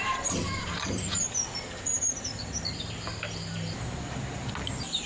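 Birds chirping, with a few light clicks and knocks from green mandarins being squeezed by hand over a clay pot of water.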